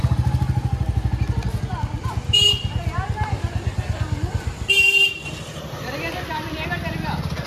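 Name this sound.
motorcycle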